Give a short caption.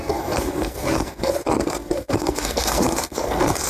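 Close-miked crunching and chewing of mouthfuls of dry, frozen shaved ice, a dense, irregular run of crisp crunches with a few brief gaps.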